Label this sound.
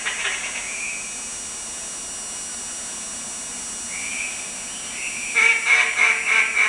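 duck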